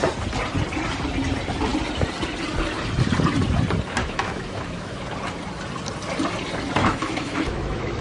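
Water trickling and lapping in an outdoor plunge pool, a steady noisy wash with a few light clicks.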